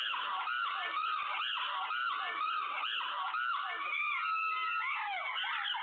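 Recorded chimpanzee screeching played over a phone line: a steady run of overlapping rising-and-falling shrieks, several a second.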